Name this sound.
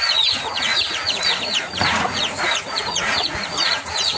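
chicken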